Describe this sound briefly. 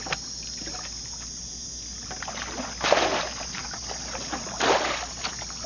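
Shallow muddy water splashing and sloshing as a black plastic bucket is tipped and pushed through it.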